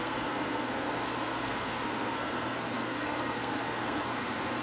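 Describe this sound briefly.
Steady hiss with a constant low hum that does not change.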